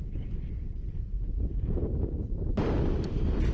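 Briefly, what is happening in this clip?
Strong wind buffeting the camera's microphone in loud, gusting rumbles, with a few brief lulls.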